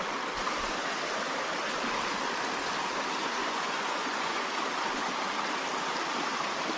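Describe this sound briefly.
Shallow mountain creek running over rocks and stone ledges: a steady rush of water.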